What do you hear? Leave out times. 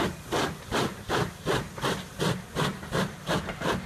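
LMS Ivatt Class 2MT steam locomotive 46512 starting a train.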